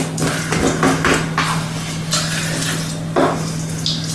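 A fork scraping and tapping in a ready-meal tray as rice is stirred into curry sauce. It makes a string of short, irregular scrapes and clicks, with one louder knock about three and a half seconds in. A steady low hum runs underneath.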